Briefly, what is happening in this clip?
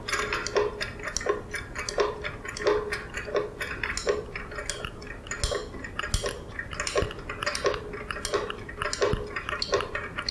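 Floor jack under an engine cradle being let down through its release valve: one sharp click.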